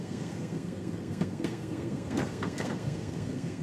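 Ocean waves and wind, a steady rushing noise, with a few brief sharp sounds in the middle.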